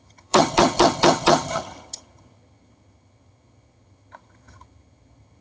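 Glock 20 10mm pistol fired five times in a fast string, about four shots a second, starting about half a second in, each shot with a short echo trailing off. A few faint clicks follow later.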